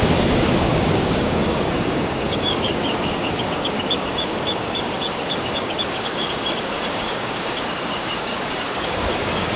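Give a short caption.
Ocean surf washing on a beach, a steady rushing.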